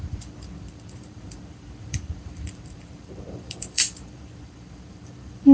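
Small clicks and taps of fingers and metal parts as a new 377 button-cell battery is seated in a quartz watch movement, with one sharp click about three and a half seconds in. A short voiced hum comes near the end.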